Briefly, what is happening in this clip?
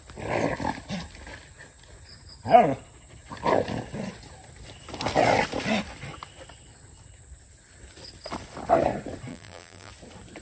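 Dogs making short growling vocal sounds, about eight bursts with quiet gaps between.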